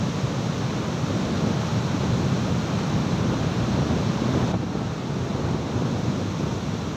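Muddy flash-flood water and debris rushing over a boulder field in a steady, full rushing noise, heaviest in the low end.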